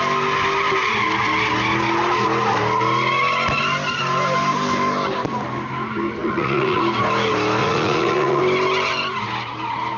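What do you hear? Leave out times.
A car doing donuts: its tires squeal without a break while the engine is held at high revs, the pitch rising and falling as the throttle is worked.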